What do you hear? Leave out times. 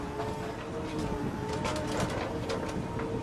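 Excavator's engine and hydraulics working under load with a steady, slightly wavering whine, as a scrap shear grips and cuts at a truck's chassis.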